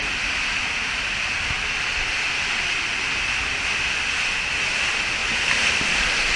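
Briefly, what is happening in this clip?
Water rushing through an enclosed tube water slide as an inflatable ring rides down it: a steady rushing hiss.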